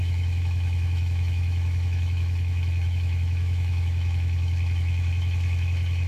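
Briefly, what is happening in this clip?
2016 Audi RS7's twin-turbo V8 starting from cold, heard at the exhaust tip: a brief crank.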